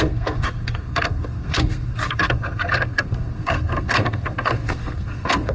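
Irregular sharp clicks and taps of a T-handle Allen key knocking against metal and plastic parts as it is worked onto a bolt it does not fit, over a low rumble.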